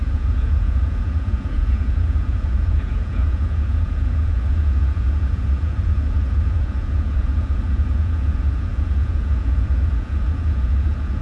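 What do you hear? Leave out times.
Steady low rumble inside a Boeing 747 cockpit descending on approach: airflow and engine noise heard through the flight deck.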